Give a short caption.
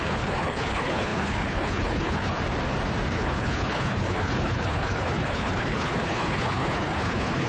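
Ocean surf washing over rocks.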